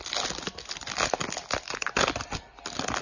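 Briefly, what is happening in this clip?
A baseball card pack being torn open and its wrapper crinkled.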